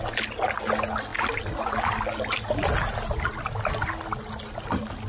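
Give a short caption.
Kayak paddling: irregular splashes and drips of water from the paddle strokes, over a steady low hum.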